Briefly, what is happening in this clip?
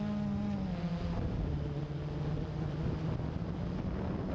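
A drone's electric motors and three-blade propellers whine loudly right at the camera's microphone, mounted on the aircraft.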